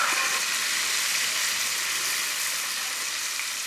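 Fish pieces frying in bubbling oil in a skillet: a steady sizzle, a little louder just after the start as a spatula moves the pieces.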